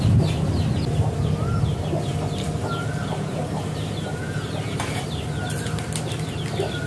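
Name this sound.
chicken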